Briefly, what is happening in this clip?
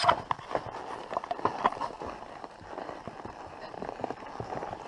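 Hooves of a horse walking on a dirt trail covered in leaf litter: a steady, uneven run of soft thuds and rustles.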